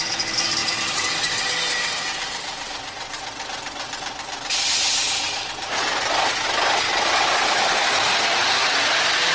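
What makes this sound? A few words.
vehicle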